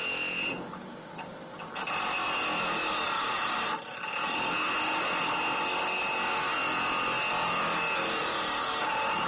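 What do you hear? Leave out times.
Angle grinder with a sanding disc running against a steel knife blade, giving a steady grinding rasp.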